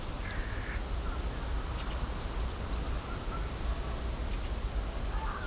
easter Sunday late afternoon, nice breeze in my beloved group of poplar trees on former Tempelhof airport.
(Sony PCM D50, DPA4060)